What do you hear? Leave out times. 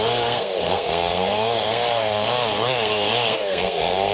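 STIHL 070 two-stroke chainsaw under load, ripping lengthwise along a coconut trunk. The engine runs loud and steady, its pitch wavering up and down as the bar is worked along the cut.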